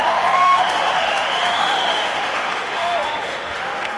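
Concert audience applauding and cheering, loudest about a second in and then slowly dying down.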